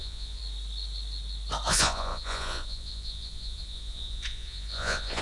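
A young man sobbing in grief, with short gasping, breathy sobs about one and a half seconds in and again near the end, over steady chirping of crickets.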